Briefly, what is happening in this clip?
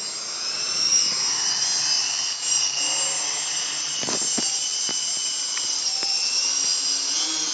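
Hexacopter drone's six electric motors and propellers whining in flight.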